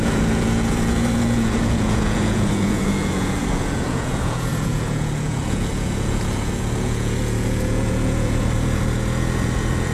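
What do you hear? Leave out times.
KTM RC 200's single-cylinder engine running as the bike is ridden.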